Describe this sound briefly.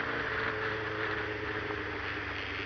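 Motorcycle engine heard from the riding bike, with wind rushing past.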